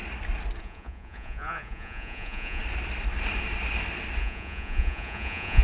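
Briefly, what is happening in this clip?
Wind buffeting a helmet camera's microphone and the rattle of a downhill mountain bike riding over dirt, with four sharp thumps from jump landings and bumps spread through.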